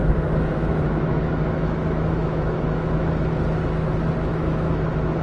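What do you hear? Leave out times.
Scania Citywide LF articulated city bus idling at a standstill with a steady hum.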